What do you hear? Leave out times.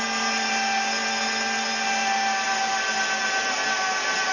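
Preenex 1550 W magnetic drill's motor spinning up to a loud, high whine.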